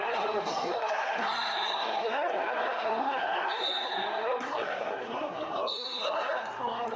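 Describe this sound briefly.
Futsal ball being kicked and bouncing on a hard indoor court, with sharp impacts scattered through, while players' voices call out throughout in an echoing sports hall.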